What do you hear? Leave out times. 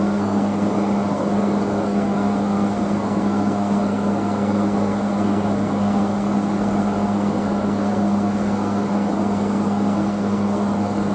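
Electric locomotive humming steadily at a station platform, its fans and electrics giving an even hum with a constant low tone.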